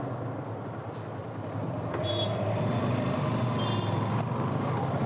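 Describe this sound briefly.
Motorcycle riding in slow city traffic: steady engine and road noise with several short horn toots.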